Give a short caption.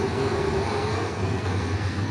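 A pack of figure-8 race cars running together on the track, their engines loud and continuous, with the pitch rising and falling as cars speed up and slow down.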